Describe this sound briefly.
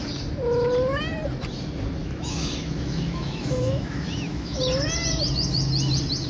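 Kitten meowing several times, short high mews that rise and fall in pitch.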